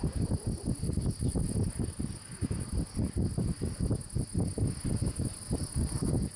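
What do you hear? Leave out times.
Crickets chirping steadily in a high, even trill, with wind buffeting the microphone in loud, irregular low gusts.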